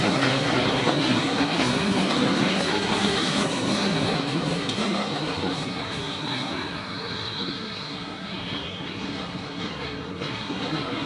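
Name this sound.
subway train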